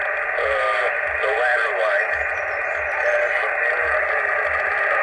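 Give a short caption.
Single-sideband voices on the 20-metre band at 14.313 MHz, heard through a Yaesu FT-857 transceiver's speaker as thin, narrow-band radio speech.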